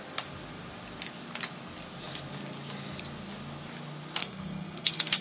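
Clear protective plastic film being peeled off a smartphone. It makes a continuous crinkly rustle with a few sharp crackles and snaps, most of them near the end, over a low steady hum.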